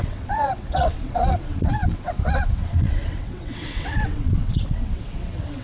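A string of short, arched animal calls, about two a second for a couple of seconds, then one more about three and a half seconds in, over irregular low thumps.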